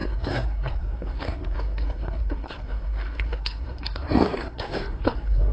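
Mouth sounds of chewing a mouthful of pork belly and rice: a close, irregular run of short wet clicks and smacks, louder about four and a half seconds in.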